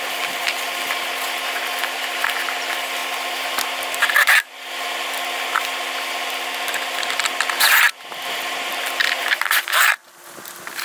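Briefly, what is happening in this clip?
Plastic house wrap and a plywood backer plate handled by hand.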